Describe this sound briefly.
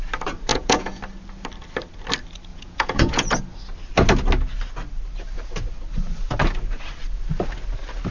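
Footsteps crunching over frozen, frosty corn stalks.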